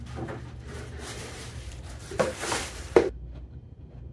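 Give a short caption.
Thin plastic shopping bag rustling and crinkling.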